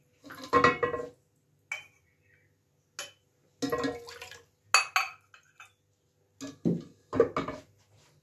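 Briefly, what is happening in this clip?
Steel ladle stirring milk in a stainless steel saucepan, clinking and scraping against the pan in irregular bursts.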